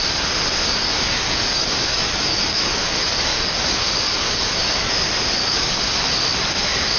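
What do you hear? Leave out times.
Forest insects trilling in a steady, pulsing high-pitched chorus over a loud even hiss from a trail camera's microphone.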